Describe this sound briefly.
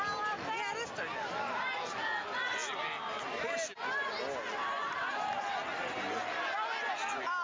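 Many voices of a football sideline crowd shouting and calling over one another.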